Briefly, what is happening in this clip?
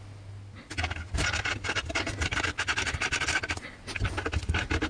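A power tool runs steadily.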